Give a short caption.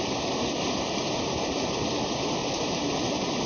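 A mountain stream rushing over boulders in small cascades of white water, a steady, unbroken rush.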